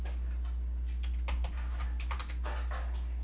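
Computer keyboard keys and mouse clicks tapping irregularly and faintly over a steady low hum.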